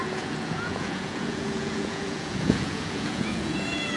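Outdoor background of faint voices over a steady low hum, with a single knock about two and a half seconds in.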